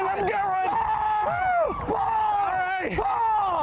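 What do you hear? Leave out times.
People yelling loudly.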